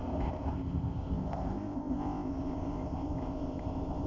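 Car engine running at highway speed, heard from inside the cabin. Its note dips about a second in and climbs back up, then holds steady.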